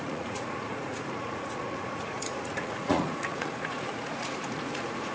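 Batter-coated boneless chicken thighs frying in hot oil in a pan: a steady sizzle with scattered small pops and crackles, and a single knock about three seconds in.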